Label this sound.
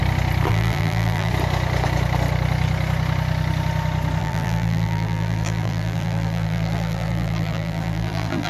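tractor engine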